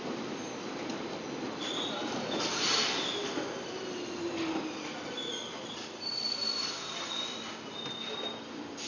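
A New York City subway train rolling past the platform, its cars rumbling over the rails while the wheels give off thin, high squeals that come and go.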